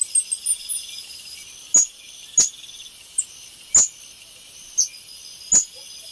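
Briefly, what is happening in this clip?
Golden lion tamarins calling.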